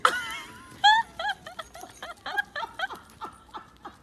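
A dachshund gives a string of short high-pitched whimpers, a few a second, fading out after about three seconds, over light scuffing steps on a gravel path.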